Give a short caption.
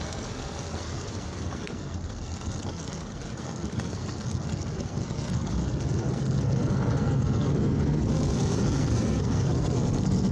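Heavy rain drumming on a car's windscreen and roof, heard from inside the car.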